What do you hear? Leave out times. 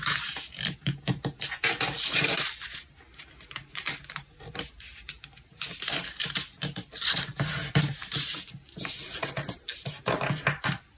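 A square of origami paper rustling and crinkling in faint, irregular bursts as it is folded by hand and its crease pressed flat, with light taps and scrapes of fingers on the paper.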